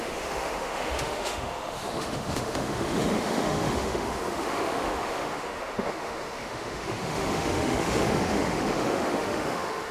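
Small sea waves washing onto a pebble beach, as a steady wash of surf that swells twice, about two and a half and seven and a half seconds in, then falls back. A few faint clicks sound over it.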